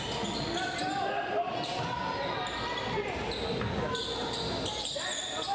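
Basketball game sounds in a large, echoing gym: a basketball bouncing on the hardwood floor amid indistinct shouting voices of players and spectators.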